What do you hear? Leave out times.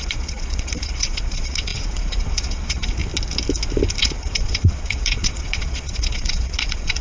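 Underwater reef crackle: a dense, steady patter of small sharp clicks, the typical sound of snapping shrimp and other reef life, over a low rumble of water.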